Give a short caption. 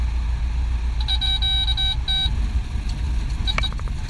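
Piper Super Cub's piston engine and propeller heard from inside the cockpit: a low, even rumble at reduced power.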